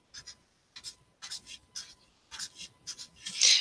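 Felt-tip permanent marker drawing short strokes on paper: about a dozen quick, quiet scratches, many in pairs, as small legs are drawn one after another. A longer, louder hiss comes near the end.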